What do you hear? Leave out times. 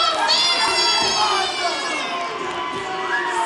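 A group of high voices shouting and cheering together, loud and excited, celebrating a goal.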